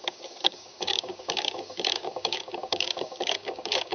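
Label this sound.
ratchet wrench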